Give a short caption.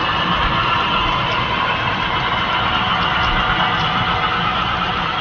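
Model railroad double-stack container well cars rolling past on the track: a steady whir of small metal wheels on rail with a low rumble and a few faint clicks.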